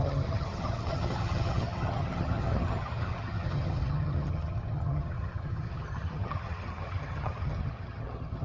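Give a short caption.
Wind buffeting the microphone.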